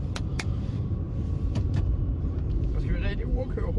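Steady low rumble of a car's engine and road noise inside the cabin while driving, with a few sharp clicks, two about half a second in and two about two seconds in. A short burst of voice comes a little after three seconds.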